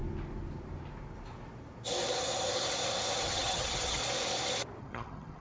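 Bathroom sink faucet turned on, water running in a steady stream over a hand into the basin for about three seconds, then shut off abruptly.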